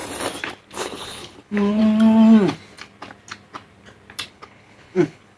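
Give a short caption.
Close-up eating sounds of noodles with baby octopus.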